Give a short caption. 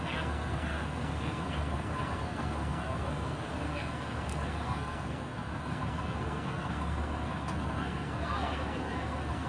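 Steady low rumble of idling fire engines and other emergency vehicles.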